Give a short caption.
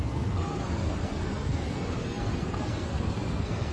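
Steady rush of water pouring over a waterfall's cascades into the river, an even hiss with no let-up.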